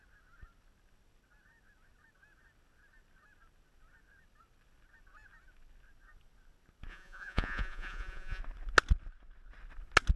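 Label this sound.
goose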